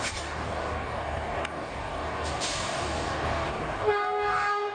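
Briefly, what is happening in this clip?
WAP-4 electric locomotive hauling a passenger train slowly past, a steady rumble and low hum of the engine and wheels.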